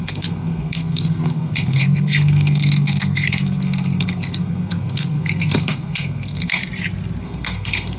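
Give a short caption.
A snap-off craft knife blade shaving and cutting dry bar soap: repeated crisp, crunchy scraping strokes as flakes and chunks break off.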